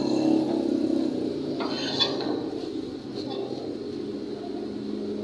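Backhoe's diesel engine running steadily while its toothed steel bucket drags and spreads crushed rock fill, with a few sharp clinks of stones against the bucket about one and a half seconds in and again a second or so later.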